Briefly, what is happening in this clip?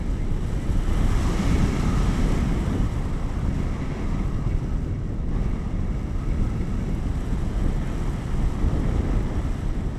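Airflow buffeting the camera's microphone in paraglider flight: a loud, steady rumble that swells and fades.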